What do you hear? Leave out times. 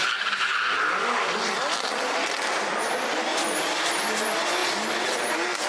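Drift car engine revving hard up and down as the car slides sideways, with its rear tyres squealing and skidding as they spin up smoke. A few sharp cracks break through the engine noise.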